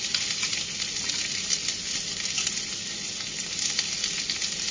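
Tilapia pieces, red chillies and garlic sizzling in hot oil in a nonstick frying pan: a steady hiss with many small crackles, just after a spoonful of oyster sauce has gone in.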